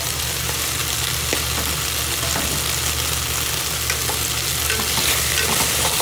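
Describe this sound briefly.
Chicken pieces and carrots sizzling steadily in oil in a nonstick pan as they are stir-fried and turned with wooden chopsticks.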